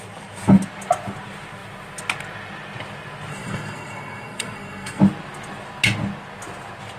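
A spatula scraping cream out of a stainless steel mixing bowl, giving a handful of separate light clicks and knocks against the metal.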